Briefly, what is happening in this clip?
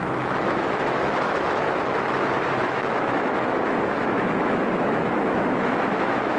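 A Honda Rebel 250's small air-cooled parallel-twin engine runs at road speed under a steady rush of wind noise.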